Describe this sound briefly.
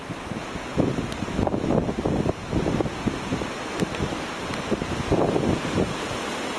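Hurricane wind gusting through pine trees and buffeting the microphone.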